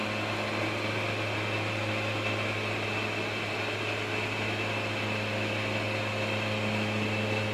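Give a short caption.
CNC flatbed cutting plotter cutting EVA foam, running in a steady hum with a high whine. Sharp clicks come now and then.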